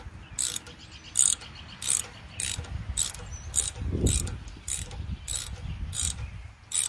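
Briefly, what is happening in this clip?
Socket ratchet wrench with an extension being cranked to tighten a bolt.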